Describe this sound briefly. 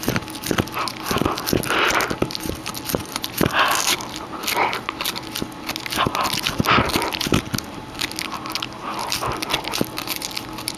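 A sable Shetland Sheepdog puppy gnawing a large rawhide chew close up: irregular sharp crunches and clicks of teeth on hide, coming in clusters with short pauses.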